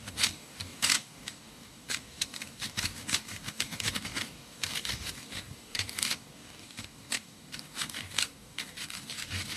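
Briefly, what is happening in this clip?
Plastic keys of a computer keyboard clicking and clacking irregularly as hands and a cloth rag are worked over them, in quick uneven runs of sharp taps.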